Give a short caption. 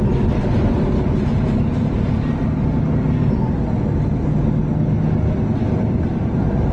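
Cabin of a 2019 Nova Bus LFS CNG city bus under way: its Cummins L9N natural-gas engine and Voith D864.6 automatic transmission run steadily, their note rising and falling in pitch with the bus's speed.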